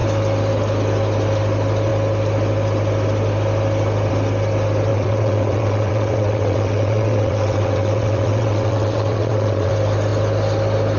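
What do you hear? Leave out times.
A narrowboat's diesel engine running steadily as the boat cruises: a constant low drone with a steady hum above it.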